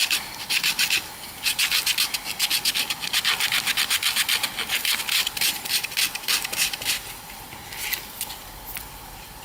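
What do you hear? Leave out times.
Knife blade shaving and scraping a stick of wood in runs of quick, short strokes with pauses between them, cutting kindling for a small wood stove fire. The sound is faint.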